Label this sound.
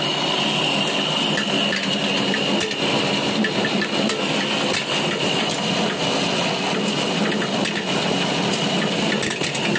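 peeling machine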